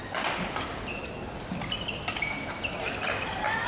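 A badminton rally: sharp racket strikes on the shuttlecock, several in quick succession, mixed with short high squeaks of shoes on the court.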